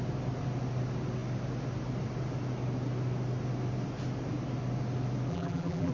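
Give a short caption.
SRT Red Line electric commuter train running between stations, heard from inside the carriage: a steady low hum and rumble.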